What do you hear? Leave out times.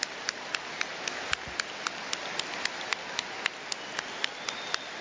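A large crowd applauding and stirring.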